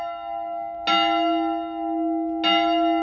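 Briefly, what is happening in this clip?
Small bronze church bell (the sonello, tuned to a flat F4, cast by Rafanelli in 1870) swung by an electric ringing motor.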